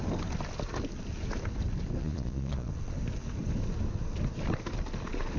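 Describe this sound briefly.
Wind buffeting the microphone over the rumble of a Vitus Mythique mountain bike's tyres rolling fast down a gravelly dirt trail, with frequent sharp clicks and knocks from stones and the bike rattling over the bumps.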